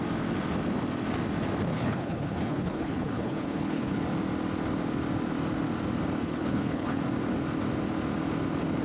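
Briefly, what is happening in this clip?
Wind rushing over the microphone while a 2021 Yamaha XT250's air-cooled single-cylinder engine runs steadily at cruise underneath.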